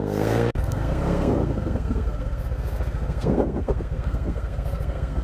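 A vehicle's engine running steadily while under way, with a brief sudden dropout about half a second in.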